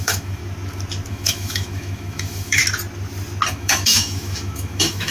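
A hen's egg being cracked over a stainless steel bowl of cubed elephant yam: a series of short, sharp taps and clicks of shell and metal, the loudest about four seconds in.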